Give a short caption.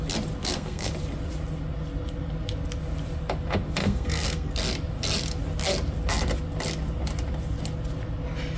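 Hand tool clicking in irregular runs, with some rubbing and scraping, as screws are driven into a Jeep door's interior panel.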